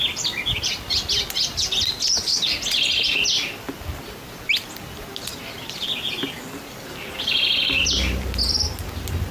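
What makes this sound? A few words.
songbird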